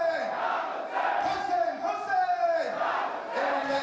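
Many men's voices chanting a mournful Shia lament refrain together in long held phrases, a mourners' chorus answering the lead reciter.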